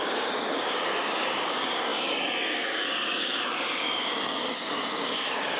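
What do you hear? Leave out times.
Propane blowtorch burning with a loud, steady rushing hiss while its flame is swept around the inside of a wooden beehive box to scorch and sterilise it; the tone shifts slowly as the torch moves.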